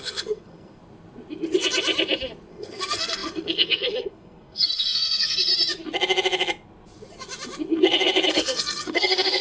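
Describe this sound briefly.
Goat and ibex bleats strung together as a creature's calls: a long series of short, wavering bleats, one after another with brief gaps.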